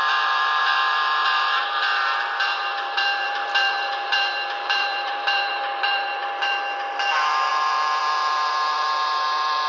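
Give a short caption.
Sound-equipped HO scale GG1 electric locomotive model sounding its horn through its small onboard speaker.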